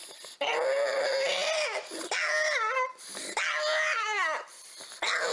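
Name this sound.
dog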